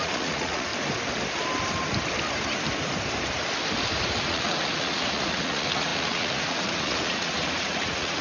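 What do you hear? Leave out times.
Shallow rocky mountain stream rushing over boulders and stones in small rapids: a steady, even rush of water.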